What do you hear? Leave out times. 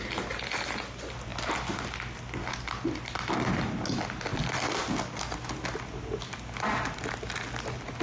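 Clear plastic wrapper of a basketball card pack crinkling as gloved hands unwrap it and slide the cards out, in faint, irregular crackles with a few louder crinkles.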